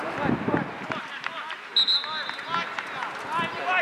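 Voices calling and shouting on an outdoor football pitch, with a short high-pitched whistle about two seconds in.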